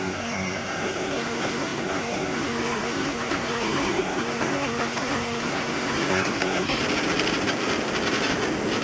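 Steam locomotive, tender and a wooden van rolling slowly past on the rails, their steel wheels clicking over the track. The clicking grows busier near the end.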